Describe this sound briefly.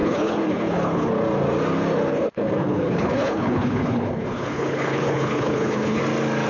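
Lifted mud trucks' engines revving hard, rising and falling in pitch, as their giant tires churn through deep muddy water.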